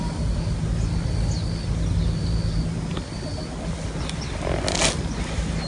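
Domestic cat purring low and steady while its head is stroked; the purr stops about three seconds in. Faint, thin, high whistled notes sound over it, and a short rustle comes near the end.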